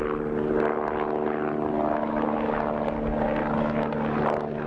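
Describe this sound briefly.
Agusta Westland AW109SP twin-turbine helicopter lifting off and flying past, its rotor and engine hum steady and loud, the pitch sliding down as it passes and climbs away.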